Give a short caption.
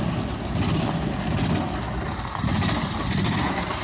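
Gas engine of an E-Z-GO MPT1200 utility vehicle running as it drives, its note rising and falling in repeated surges with the throttle.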